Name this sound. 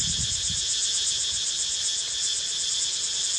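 cicadas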